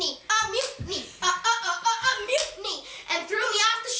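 A boy's voice rapping quickly, with a few hand claps.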